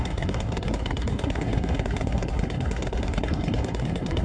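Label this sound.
motorcycle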